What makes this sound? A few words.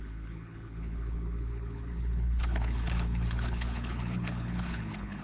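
vehicle engine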